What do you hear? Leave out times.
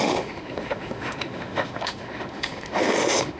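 Noodles slurped up with chopsticks.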